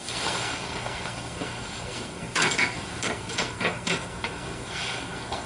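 A run of light, irregular taps and clicks starting a little over halfway through, several in a second, over a steady low hum and faint hiss.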